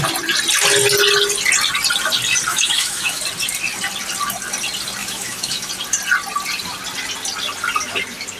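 Train lavatory toilet flushing after its button is pressed: a click, then a loud rush of rinse water about half a second in with a short steady hum, trailing off into dripping and trickling.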